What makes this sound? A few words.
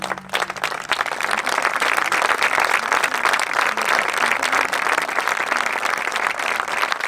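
applause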